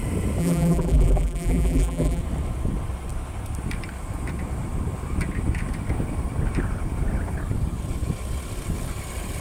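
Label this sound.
vehicle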